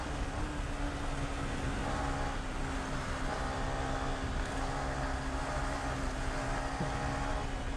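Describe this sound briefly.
Single-cylinder four-stroke motorcycle engine running at a steady cruise, heard from the rider's own bike over steady wind rumble on the microphone.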